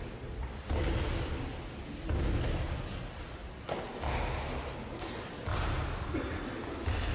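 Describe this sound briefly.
Heavy thuds of bodies thrown down onto a gym mat during karate breakfall conditioning (ukemi tanren), about eight in all.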